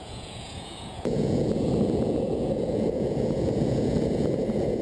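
Hot-air balloon's propane burner firing: a loud, steady rushing blast starts suddenly about a second in, holds for about four seconds, and cuts off near the end.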